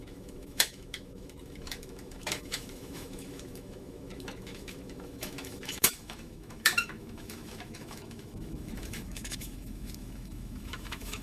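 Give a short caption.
Irregular sharp clicks and knocks of the Kyocera printer's plastic panels and parts being handled and unclipped by hand, over a steady low hum.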